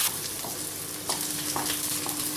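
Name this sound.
frying eggs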